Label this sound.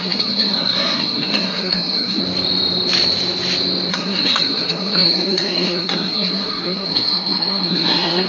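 water pump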